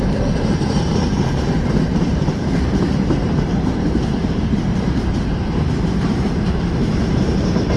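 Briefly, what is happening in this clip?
Freight train tank cars rolling past close by at speed: a steady, loud rumble and clatter of steel wheels on the rails.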